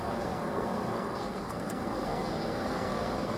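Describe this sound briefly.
Steady low drone of a passing container ship's engine carried across the water.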